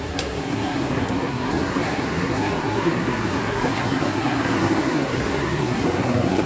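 Steady vehicle noise with a low, even engine hum and a few faint clicks.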